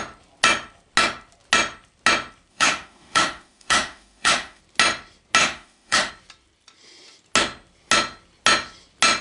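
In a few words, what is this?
hammer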